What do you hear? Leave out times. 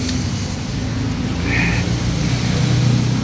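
Road traffic on the street outside.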